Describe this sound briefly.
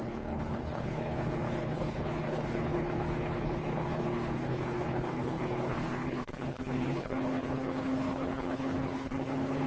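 Passenger speedboat's outboard motor running under way.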